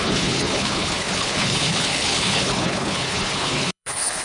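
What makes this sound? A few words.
rain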